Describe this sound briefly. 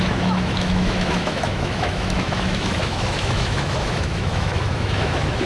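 Boat engine running steadily under wind and water noise.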